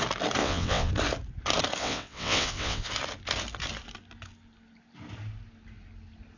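Washed sapphire gravel being pushed and spread by hand across a metal sorting sheet: small stones rattling and scraping on the metal in two long spells, stopping about four seconds in.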